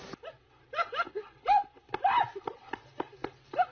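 A dog yipping and barking excitedly in a quick run of short, high calls, with a few sharp clicks among them; the loudest yelp comes about halfway through.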